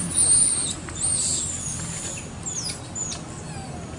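Baby macaque's distress screams: a run of shrill, very high squeals, the last few sliding down in pitch and growing fainter.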